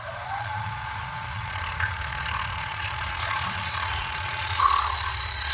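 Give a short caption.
Benchtop wood lathe spinning up.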